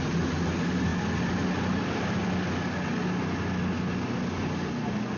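CrossCountry diesel passenger train moving past along the platform: a steady rumble of engines and wheels, with a thin high whine that slowly rises in pitch.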